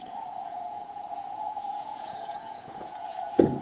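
A faint, steady, high-pitched whine: a single tone held at one pitch under quiet room tone, with a brief low sound near the end.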